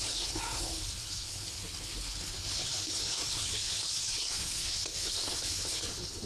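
Long metal spatula stirring and scraping taro leaves and stems against a metal kadai, with sharp scrapes of metal on the pan every second or two, over a steady sizzle from the curry cooked down nearly dry.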